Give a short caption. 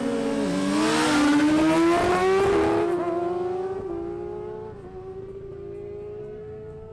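Two sport motorcycles, a Suzuki GSX-R1000 and a Kawasaki Ninja ZX-6R, launching hard from a drag-strip start line. Their inline-four engines rev up through the gears, the pitch climbing and dropping back at each of several upshifts.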